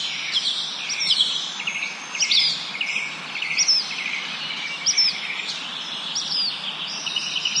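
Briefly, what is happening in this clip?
Small garden songbirds calling.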